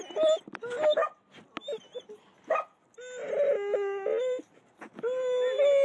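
Basset hound howling and whining in an excited greeting for its returning owner. It gives several short, wavering whines at the start, a longer howl about three seconds in, and a long, steady howl beginning near the end.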